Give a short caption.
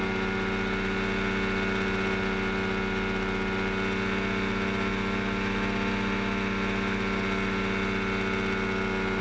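Kolb Firestar II ultralight's engine running steadily at takeoff power through the takeoff roll and climb-out, a loud, even note that holds its pitch.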